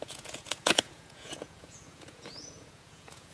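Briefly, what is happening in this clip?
Cleaver chopping green beans on a plastic cutting board.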